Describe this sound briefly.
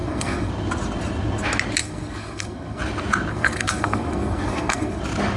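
A run of small sharp clicks and taps from a clear plastic container being handled.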